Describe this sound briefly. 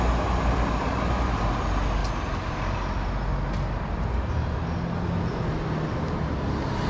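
Road traffic on a city street: a steady low rumble of cars, with vehicles passing one after another.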